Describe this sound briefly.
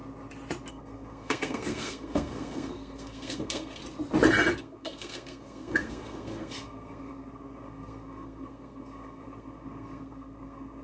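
Clinks and knocks of a glass olive-oil bottle and a spoon being handled while a tablespoon of oil is measured out over a pot.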